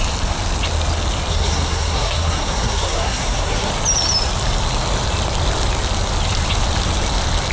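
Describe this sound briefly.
Outdoor ambience.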